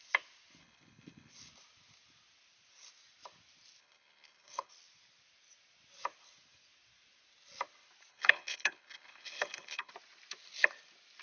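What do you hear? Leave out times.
Large kitchen knife cutting red onion and garlic on a wooden chopping board.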